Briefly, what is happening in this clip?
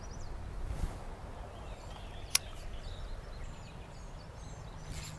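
Creekside outdoor ambience: a low rumble of wind and handling noise on the microphone, with faint bird chirps.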